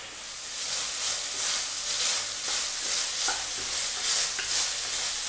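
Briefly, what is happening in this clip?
Beef strips sizzling in a wok as the last of the vegetable stock cooks off, stirred steadily with a wooden spatula.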